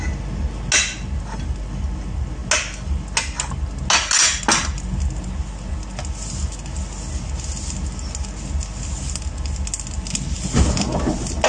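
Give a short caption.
Butter going into a hot nonstick frying pan: a few light clicks and knocks as the lumps are put in.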